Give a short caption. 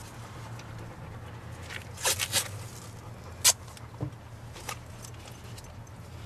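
Tape being handled and wrapped by hand.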